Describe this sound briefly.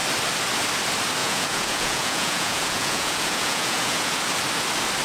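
Steady rush of a waterfall pouring down onto rocks.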